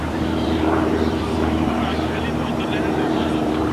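A steady engine drone, even in pitch, that comes in shortly after the start, with faint voices in the background.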